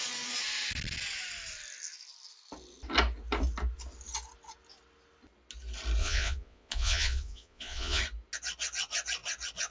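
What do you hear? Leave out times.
Metalworking on the steel blank of an old cleaver. First come short scratching strokes of a scriber drawn along a steel ruler.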